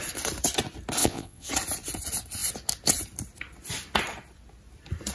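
A trading card being slid into a plastic card sleeve and handled, with soft scrapes, light taps and rustles that die down to near quiet a little before the end.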